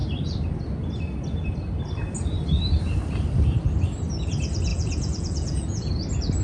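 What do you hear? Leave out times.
Small songbirds chirping and calling.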